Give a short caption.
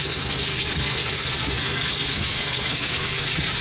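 Steam hissing through a small model steam engine fed from an electric steam cleaner, growing steadily louder as the brass supply valve is opened, with a few faint clicks before the engine starts to run.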